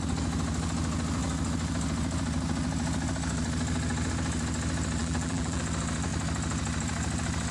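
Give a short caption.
KTM 690 SM's single-cylinder engine idling steadily through an Akrapovic titanium slip-on exhaust.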